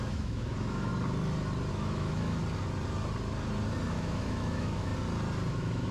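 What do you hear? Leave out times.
V-twin ATV engine idling steadily.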